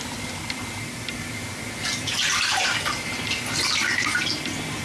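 Water sloshing and splashing as a hard plastic gun case is lifted out of a tub of water, water running and dripping off it. The splashes come in two short bursts, about two and a half seconds in and again about four seconds in.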